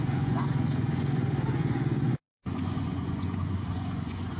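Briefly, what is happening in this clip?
A steady low rumble throughout.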